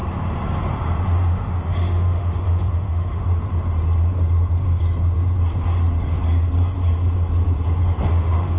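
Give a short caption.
Steady low rumble of engine and road noise from the moving vehicle the camera rides in.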